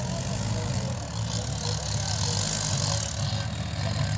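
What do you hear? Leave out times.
Mahindra tractor diesel engines, among them a 585 XP Plus, running steadily while pulling earth scrapers through loose soil.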